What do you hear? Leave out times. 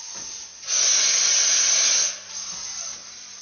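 Mazak FJV 25 vertical machining center working through a demonstration cycle.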